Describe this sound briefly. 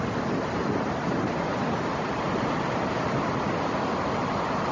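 Heavy ocean surf breaking against rocks and over an ocean rock pool wall: a loud, steady rush of crashing waves and foaming backwash.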